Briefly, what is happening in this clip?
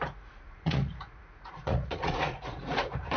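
Cardboard trading-card box and its packaging being handled and opened.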